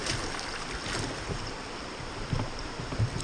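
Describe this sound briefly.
Fast river water rushing around a rowed raft, with a few short splashes from the oars.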